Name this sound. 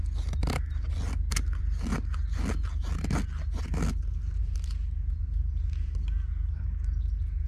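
knife carving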